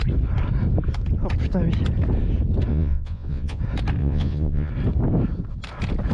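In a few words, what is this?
trekking poles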